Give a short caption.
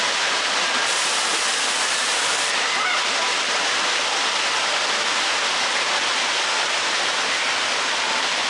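A steady, even rushing noise, like running water.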